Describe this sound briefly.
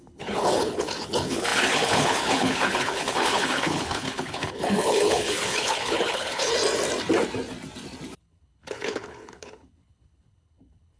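Toilet flushing, long spells of rushing water that stop and start, with short clatters of small hard items dropping into the bowl.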